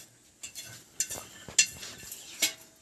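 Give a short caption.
Steel kitchen utensils clinking and knocking.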